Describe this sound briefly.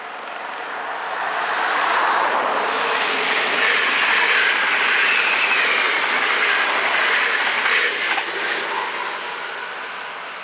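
NS VIRM double-deck electric train passing over a level crossing, its wheels running on the rails.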